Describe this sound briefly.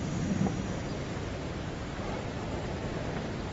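Hooked fish splashing at the water's surface beside a kayak.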